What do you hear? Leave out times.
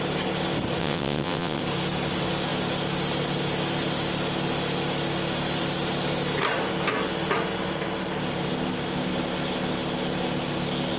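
Forklift engine running steadily while it powers a hydraulic rotating clamshell bucket.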